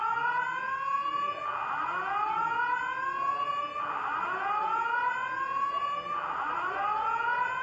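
Building fire alarm sounding its evacuation signal: a loud whoop that rises in pitch and repeats about every two and a quarter seconds.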